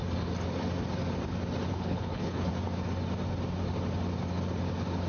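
A motor vehicle's engine running steadily: a low, even drone with a steady hiss over it, its note shifting slightly near the end.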